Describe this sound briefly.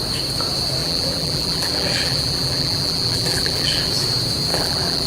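Crickets chirring in one steady, unbroken high trill, with a few faint, brief rustles from hands and bodies shifting on the bedsheet during the massage stretch.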